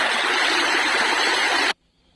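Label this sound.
flowing water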